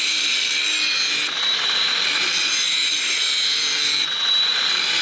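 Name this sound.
grinder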